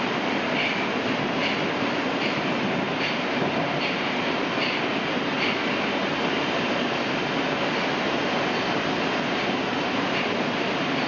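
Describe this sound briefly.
Moscow Metro 81-760/761 'Oka' train running through a tunnel, heard from inside the carriage: a steady running noise of wheels on rails with light, regular clicks.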